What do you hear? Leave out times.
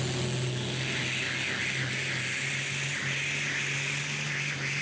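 International Harvester tractor's turbocharged diesel engine at full throttle, pulling a weight-transfer sled down the track.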